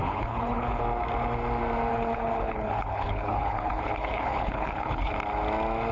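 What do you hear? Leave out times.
Sea-Doo personal watercraft engine running hard at speed, with water spray splashing around the hull.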